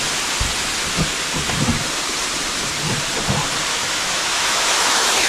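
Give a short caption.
Waterfall rushing: a steady, even hiss of falling water.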